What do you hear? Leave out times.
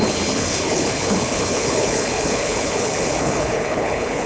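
A Cercanías electric multiple unit pulling out of the station.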